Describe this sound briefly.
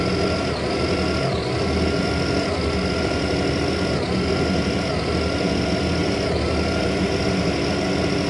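Electric food processor motor running continuously as its blade grinds edamame into a paste.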